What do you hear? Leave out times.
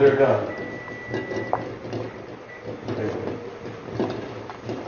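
Saucepan of water at a gentle rolling boil with two eggs in it, bubbling softly, under faint voices in the background.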